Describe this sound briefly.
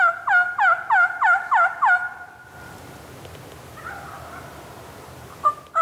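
Turkey yelping.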